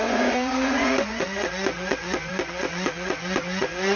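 Nerf Rival Khaos blaster firing in full auto: its flywheel motors spin up with a whine, then twelve sharp shots go off, about four a second, as the foam balls are fed through.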